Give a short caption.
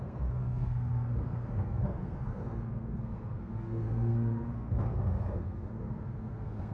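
Hyundai i30N's turbocharged four-cylinder engine running through a custom valved exhaust with the mid-resonator deleted. It makes a deep, low drone whose pitch rises and falls several times as the revs change.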